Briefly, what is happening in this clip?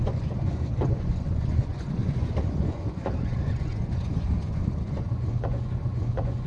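Steady wind rumble on the microphone over water washing against a fishing boat's hull.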